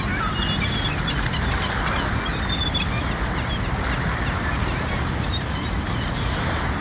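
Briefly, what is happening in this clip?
Gulls calling in many short, repeated cries over a steady low rumble.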